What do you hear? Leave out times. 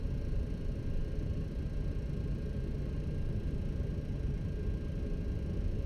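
Steady low rumble inside a Boeing 737-800 cockpit as it taxis with its CFM56 engines at idle, with faint steady high tones running through it.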